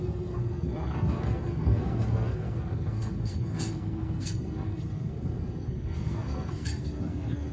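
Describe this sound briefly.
Passenger train running on the rails: a steady low rumble with a whine that falls slowly in pitch, and scattered light clicks and knocks.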